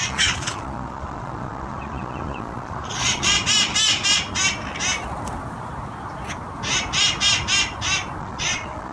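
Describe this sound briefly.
Parrots squawking in a tree.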